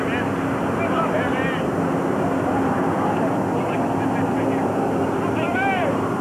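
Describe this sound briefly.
A steady distant engine drone with a constant low hum, under faint shouted calls from players.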